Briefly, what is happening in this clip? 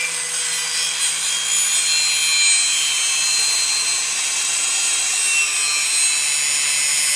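Corded angle grinder running with a steady whine.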